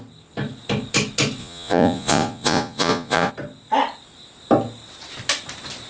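Claw hammer striking a wooden wedge to drive it into a split tenon in a wooden chair seat: a run of about nine quick blows at roughly three a second, then a few slower, lighter taps.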